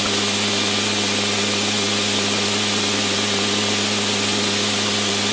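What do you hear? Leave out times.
Open radio channel hiss and steady electrical hum.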